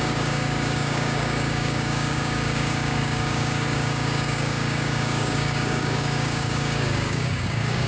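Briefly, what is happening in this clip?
Small gasoline pressure-washer engine running steadily at full speed, driving a newly installed CanPump vertical axial pressure-washer pump.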